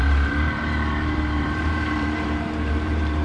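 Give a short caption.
Small boat's outboard motor running steadily, with wind buffeting the microphone.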